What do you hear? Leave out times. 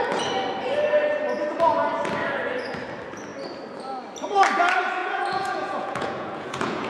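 Spectators shouting and cheering in a gym, with a basketball bouncing on the hardwood floor.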